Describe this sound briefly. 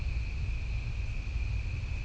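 Crickets chirping as one continuous high trill, over a low rumble.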